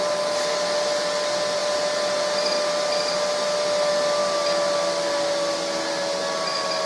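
Steady mechanical whir with a hum whose pitch sinks slightly over the seconds.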